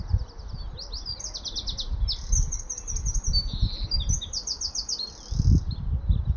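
European robin singing: a run of quick, high, trilled and warbling phrases one after another, with a low irregular rumble underneath.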